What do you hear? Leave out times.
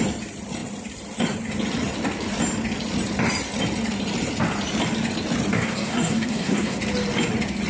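Horizontal flow wrapping machine running.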